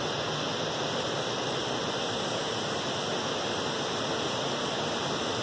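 Steady, unbroken rushing noise.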